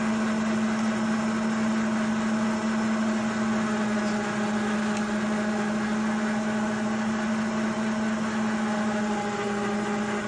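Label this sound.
meat grinder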